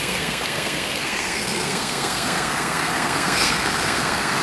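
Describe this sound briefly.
Water pouring over a small weir and rocks into a pool.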